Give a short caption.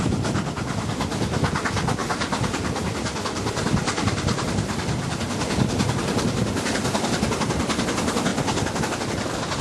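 BR Standard Class 7MT Pacific steam locomotive 70013 'Oliver Cromwell' running with rapid exhaust beats, heard from a carriage window of the train it is hauling, together with the rush of the moving train.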